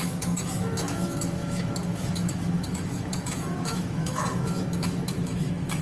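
Two metal spatulas scraping and clicking on a steel teppanyaki griddle, stirring minced garlic that sizzles in a pool of hot oil.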